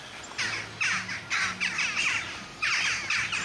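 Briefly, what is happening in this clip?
Many birds calling and singing.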